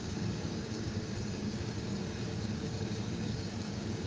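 Steady mechanical running noise, a low hum with a hiss over it, with no distinct events, cut off abruptly near the end.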